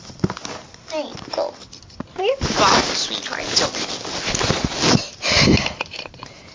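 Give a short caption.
Knocks and clicks of a plastic toy doll seat and doll being handled, with short bits of quiet speech in between.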